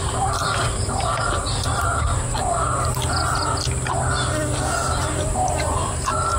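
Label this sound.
bird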